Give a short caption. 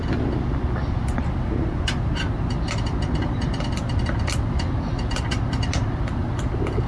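Wood fire burning faintly in a tin-can gasifier stove: scattered small crackles and ticks over a low steady rumble.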